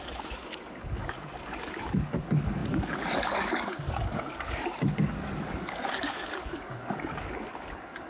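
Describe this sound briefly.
Kayak paddles dipping and splashing in river water, with strokes at irregular intervals and a few louder splashes.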